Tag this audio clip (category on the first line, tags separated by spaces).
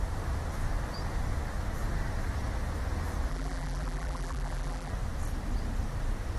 Soundscapes > Nature
nature field-recording natural-soundscape alice-holt-forest raspberry-pi soundscape phenological-recording meadow